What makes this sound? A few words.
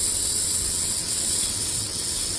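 insects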